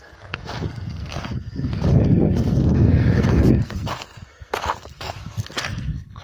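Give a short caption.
Footsteps crunching on a wet trail of loose rounded stones and gravel, irregular as the walker moves along.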